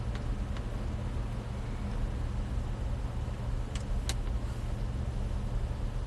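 Steady low rumble of a stationary car's idling engine, heard from inside the cabin, with two faint clicks about four seconds in.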